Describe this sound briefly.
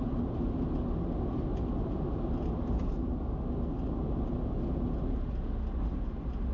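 Car driving at expressway speed.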